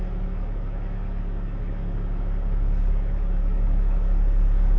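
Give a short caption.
Bobcat T66 compact track loader's diesel engine running at working throttle.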